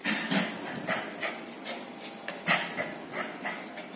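Lhasa Apso puppy at play, making a quick string of short breathy sounds, two or three a second, with no barking.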